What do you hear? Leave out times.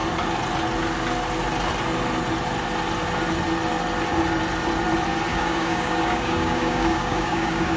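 SBC-480 Altai cant-making saw machine running with no log in it: its saw shafts and the chain conveyor of the infeed deck give a steady, even hum with a whine on top.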